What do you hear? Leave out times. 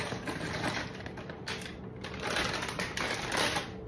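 Dry penne pasta poured from its bag into a pot of boiling water.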